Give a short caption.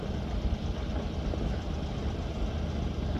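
An SUV engine running faintly and steadily at low speed, a low rumble, as an off-road vehicle crawls down a rough dirt track.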